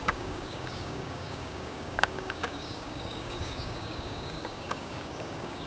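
Outdoor ambience: a steady background hiss with faint high chirps, likely birds or insects, and a handful of short sharp clicks, several of them bunched together in the middle.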